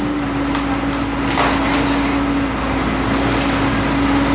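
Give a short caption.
Komatsu PC130 tracked excavator running with a steady engine hum as it crawls up onto a flatbed truck. Sharp metal clanks and knocks from the machine shifting onto the steel deck come a few times.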